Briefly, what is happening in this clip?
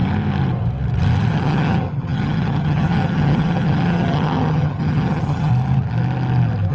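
Demolition derby cars' engines revving hard, pitch repeatedly climbing and dropping, as the two modified full-size cars push against each other locked bumper to bumper.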